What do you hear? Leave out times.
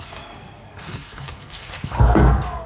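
Plastic mailer bags and packaging rustling and crinkling as parcels are handled and opened.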